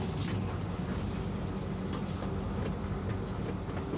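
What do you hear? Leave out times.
Fishing boat's engine and net hauler running steadily with a low hum, with scattered clicks and knocks as lobster nets are pulled in and handled on deck.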